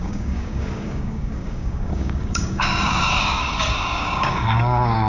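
A man breathing out hard through an open mouth, then a drawn-out, wavering voiced 'ahh' near the end: a reaction to burning his mouth. A sharp click comes just before it.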